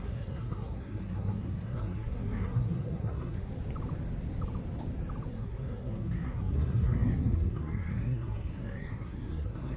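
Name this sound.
animal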